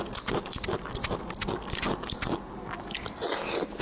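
Close-miked wet, sticky biting and chewing of pork skin rolls, with irregular clicks and smacks.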